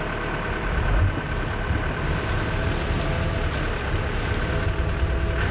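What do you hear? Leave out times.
Engines running steadily.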